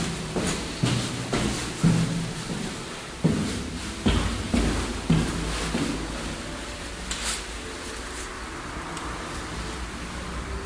abends in der musikschule, gang durch das gebäude begleitet von verschiedenen musikalischen etitüden und schritten und dem knarzen des flurbodens
project: :resonanzen - neanderland soundmap nrw: social ambiences/ listen to the people - in & outdoor nearfield recordings
musikschule, 19 April, 10:45